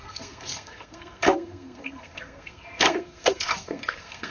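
Hands working wet raw chicken pieces on a metal platter: quiet wet handling with a few sharp knocks, one about one and a half seconds in and several close together around three seconds in.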